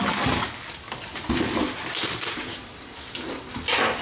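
A box cutter slitting the packing tape along a cardboard box's seam, then the cardboard flaps being pulled open: scraping and rustling with a few sharp snaps and knocks, the loudest about two seconds in and near the end.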